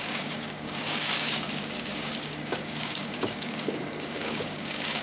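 Plastic bag of rye flour rustling and crinkling as a measuring cup is scooped through the flour, with a few faint light clicks. A low steady hum runs underneath.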